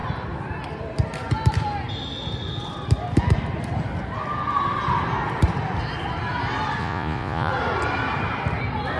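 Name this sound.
volleyball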